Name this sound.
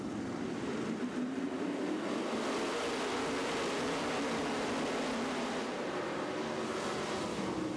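sprint car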